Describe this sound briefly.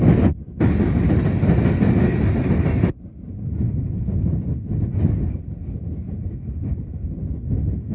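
Empty CSX coal cars rolling past with a steady low rumble of wheels on rail and some clickety-clack.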